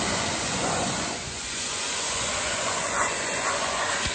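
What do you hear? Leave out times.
Pressure washer jet rinsing wheel cleaner off a car's alloy wheel and tyre: a steady, loud hiss of spraying water that swells and dips slightly as the spray moves over the rim.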